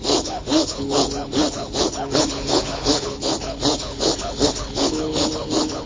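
Rapid, forceful breaths in and out through the nose, about three a second in an even rhythm: fast alternate-nostril breathing (anulom vilom pranayama).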